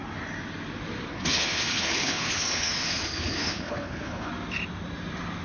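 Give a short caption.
PET bottle blow-moulding machine venting compressed air from a freshly blown 5-gallon bottle.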